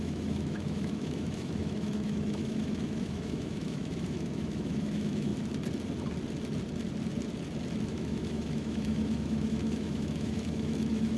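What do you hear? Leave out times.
Steady in-cabin drone of a Toyota Rush at road speed: engine hum and tyres on a wet road, with rain hissing on the car's body.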